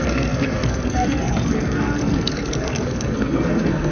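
Steady murmur of a crowd of people talking at once inside a large vaulted stone hall, with no single voice standing out.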